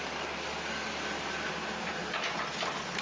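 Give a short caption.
Hitachi EX120 hydraulic excavator's diesel engine running steadily under load while it digs mud, with short whines from the hydraulics as the boom and bucket move. Occasional knocks from the bucket and linkage.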